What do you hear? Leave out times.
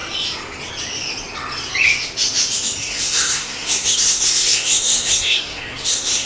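Caged cockatiels calling.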